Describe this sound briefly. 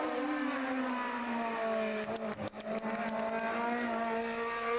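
Racing car engines revving hard on a hillclimb, pitch repeatedly climbing and dropping with gear changes and corners as the cars pass one after another.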